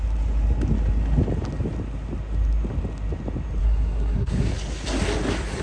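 Strong wind buffeting the microphone with a deep rumble, over the crackling of a car burning. About four and a half seconds in, a loud hiss of fire-hose water spraying into the flames starts.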